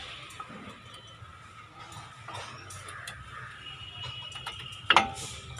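Light metallic clicks and taps of a new brake pad being fitted by hand into the front disc brake caliper of a Maruti Suzuki Swift Dzire. One sharper, louder metal clack with a short ring comes about five seconds in.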